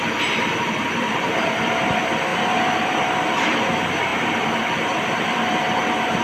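Steady running noise of CNC machining-shop machinery, with a faint steady whine that comes in about one and a half seconds in.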